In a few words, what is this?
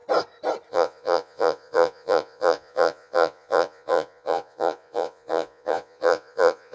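dog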